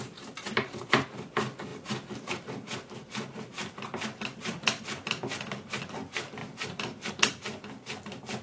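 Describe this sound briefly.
An onion is pushed back and forth across a plastic mandoline slicer's blade: a few single strokes.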